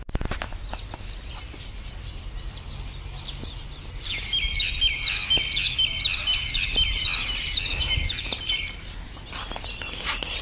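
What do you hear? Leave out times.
Small birds calling outdoors.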